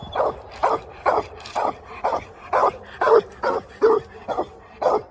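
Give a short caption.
Young coonhound barking treed at a raccoon up the trunk.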